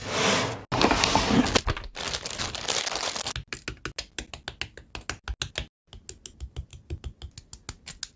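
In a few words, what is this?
plastic parts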